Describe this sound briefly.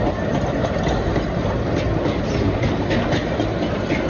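Ffestiniog Railway gravity train of small four-wheeled slate wagons rolling past without a locomotive: a steady rumble of wheels on the narrow-gauge track, with scattered light clicks.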